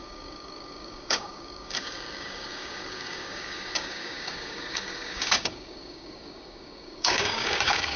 Sound effects > Other mechanisms, engines, machines
U-Matic recorder insert & eject
Sound of a Sony BVU-950P accepting, threading, unthreading and finally ejecting a U-Matic SP video cassette. The sound features inserting the cassette in, the VTR then accepting the cassette and threading it. Shortly after the eject button is pressed, the VTR begins unthreading the tape and ejecting the cassette, then the cassette being taken out of the compartment. Recorded with the Zoom H1n.
broadcast, cassette, eject, insert, lace, machine, machinery, mechanical, motor, player, recorder, sony, SP, tape, thread, threading, U-Matic, unlace, unthread, VCR, vhs, VTR